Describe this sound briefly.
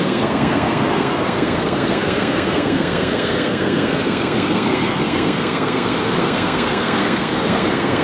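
Ocean surf: a steady rush of waves washing up the shore.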